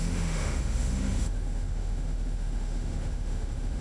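Rock-crawler buggy's engine revving under load as it climbs over boulders. About a second in, the sound switches abruptly to a lower, steady engine rumble.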